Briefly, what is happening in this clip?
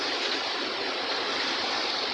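Steady rushing roar of heavy diesel machinery and a semi-trailer tipper truck moving slowly.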